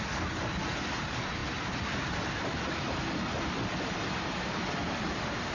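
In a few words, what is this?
steam locomotive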